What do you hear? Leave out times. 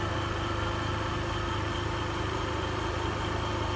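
Motorcycle engine running while riding, heard from the rider's seat with road and wind noise.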